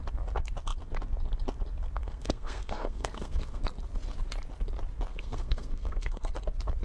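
Close-miked mouth sounds of eating a soft chocolate-coated dessert: chewing with many quick wet clicks and lip smacks, over a steady low hum.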